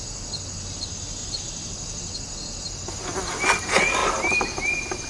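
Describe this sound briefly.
Steady high chirring of crickets.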